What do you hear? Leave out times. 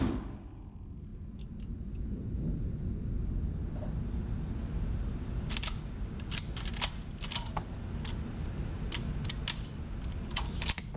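Indoor range gunfire from a VR80 12-gauge semi-automatic shotgun.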